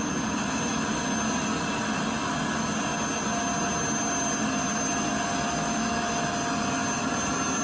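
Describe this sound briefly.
Bagless cyclonic canister vacuum cleaner running steadily: an even rush of air with a steady high whine.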